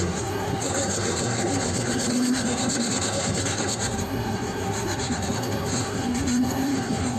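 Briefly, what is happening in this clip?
Pencil lead rubbing on paper in quick back-and-forth shading strokes, faint.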